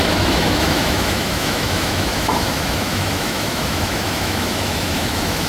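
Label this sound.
waterfall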